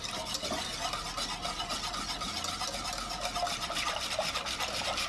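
A whisk stirring milk into a roux in a pan, its wires scraping the pan in rapid, steady strokes as a béchamel sauce comes together.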